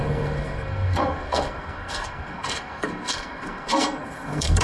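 Light metal clicks and scrapes from a Wood-Mizer sawmill's blade tensioner as the blade tension is taken off and the tensioning bushing is screwed tighter, with a low thud near the end.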